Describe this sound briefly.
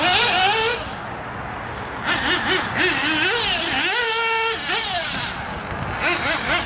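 Kyosho MP10 1/8-scale nitro buggy's small engine revving up and down over and over as the buggy is driven, its pitch rising and falling quickly.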